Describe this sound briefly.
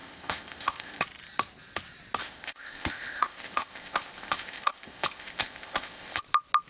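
Wooden pestle pounding in a clay mortar.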